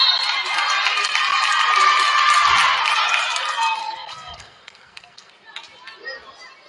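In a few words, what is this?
referee whistle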